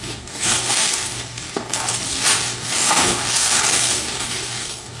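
Plastic wrapping and cardboard packaging rustling and crinkling in uneven spells as a rifle is slid out of its plastic sleeve and the box inserts are handled.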